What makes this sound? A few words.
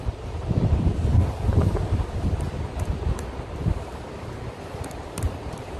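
wind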